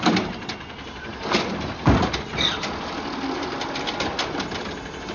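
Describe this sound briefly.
Automated side-loader garbage truck working a cart: the engine runs and revs to drive the hydraulic arm, with a series of loud bangs and clatters as the cart is lifted and shaken out over the hopper. Later the engine revs harder with a whine that rises and falls as the arm sets the cart back down.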